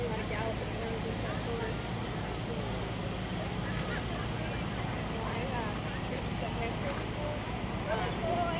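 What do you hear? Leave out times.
Indistinct chatter of distant voices over a steady low outdoor hum, with no clear words.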